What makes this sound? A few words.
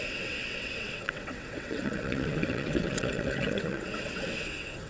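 scuba regulator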